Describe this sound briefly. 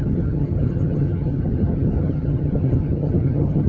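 Inside a moving commuter train (an X60 electric multiple unit): a steady rumble of wheels on the rails.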